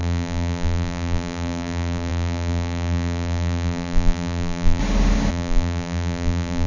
Kerpen, Buir, Deutschland - solar power station
solar / photovoltaic power station hum, solar panels stretch about 1km alongside new and not yet finished A4 motorway and heavy duty train line of RWE power. both facilities are neccessary due to the extension of the Hambach opencast lignite / brown coal mine.
(Sony PCM D50, DPA4060)